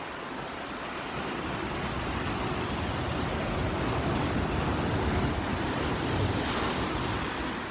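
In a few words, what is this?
sea waves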